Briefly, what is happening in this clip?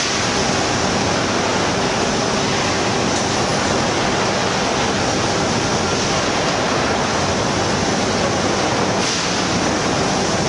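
Molten iron in a ladle reacting with magnesium cored wire fed in by an automatic wire treatment station.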